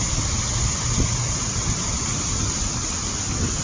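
Steady rushing of a fountain's water jets falling into the basin, with a low rumble of wind on the microphone and a couple of faint knocks.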